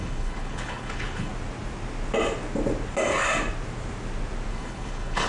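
Dishes clattering, a few short, sharp knocks and clinks spread over several seconds, the loudest about halfway through and another near the end.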